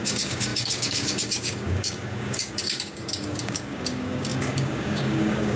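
Hand tool clicking against the small countersunk cap screws and steel bracket as the exhaust mounting bracket hardware is done up on a kart chassis: a quick run of metal clicks, about seven or eight a second, for roughly two seconds, then a few scattered clicks.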